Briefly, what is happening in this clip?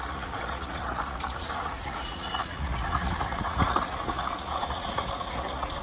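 Skateboard wheels rolling over paving stones.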